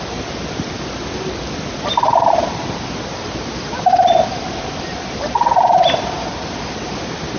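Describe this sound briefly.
Sandhill cranes calling.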